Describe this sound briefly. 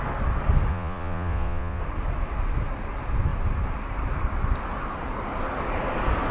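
Wind rumbling on the microphone of a moving bicycle, with road traffic noise.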